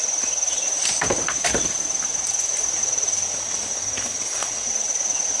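Insects chirring steadily at one high pitch, with a short cluster of knocks, like footsteps, about a second in.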